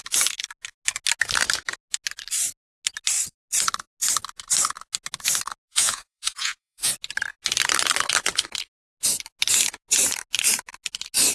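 Rust-Oleum aerosol spray-paint can sprayed in many short hissing bursts, two or three a second, with a longer spell of spraying about seven and a half seconds in, touching up a base coat.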